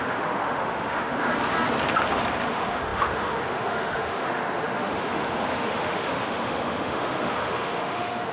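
Steady roar of a large crowd lining the road, with one brief sharper sound about two seconds in.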